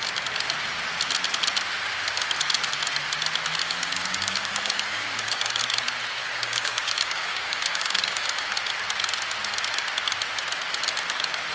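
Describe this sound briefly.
Long HO-scale model freight train of boxcars rolling past on the track: a steady, dense rumble and rapid clicking of the cars' wheels over the rails.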